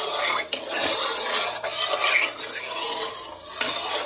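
Metal spoon stirring and scraping around a nonstick pan of hot milk, a steady rasping with a couple of light knocks of the spoon against the pan.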